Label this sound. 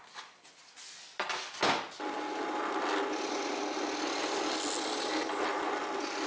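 drill press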